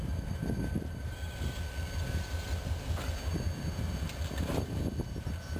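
EMD SD45 diesel locomotive with its 20-cylinder two-stroke engine running as it pulls a train slowly along the track. A steady low rumble carries a thin steady high whine, with a couple of sharp clanks about three and five seconds in.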